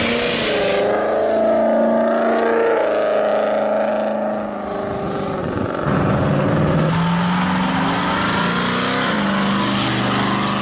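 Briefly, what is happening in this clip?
Several muscle and classic car engines passing one after another, revving and accelerating with rising and falling engine pitch, over road and wind noise. The sound changes abruptly several times as one car gives way to the next.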